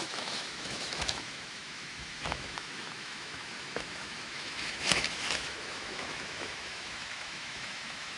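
Dry chestnut leaves rustling and crackling as a hand works through the leaf litter to pick a porcini mushroom, with one sharper, louder crackle about five seconds in.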